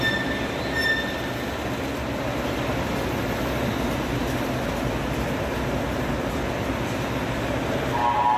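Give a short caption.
Vehicle horns sounding over a steady rumble of engines.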